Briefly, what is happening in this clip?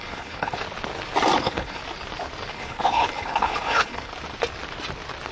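Scattered clicks, knocks and rustles of hands handling a hard plastic case and setting out a small folding camp gas stove.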